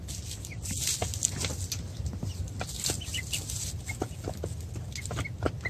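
Buff Brahma hens giving soft, short clucks, among scattered ticks and rustles in the straw, over a low rumble.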